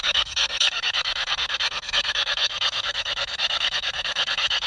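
SB7 spirit box sweeping rapidly through radio stations: a choppy radio static that pulses about ten times a second. It is being run to listen for a reply to a question just put to the spirits.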